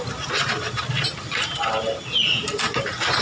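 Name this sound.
bird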